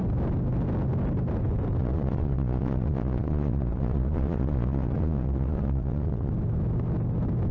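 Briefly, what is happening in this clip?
Motorcycle engine running at speed under a wash of wind and road noise.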